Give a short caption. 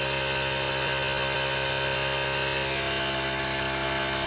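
Paint spray gun hissing steadily while spraying, over the even hum of an air compressor's motor.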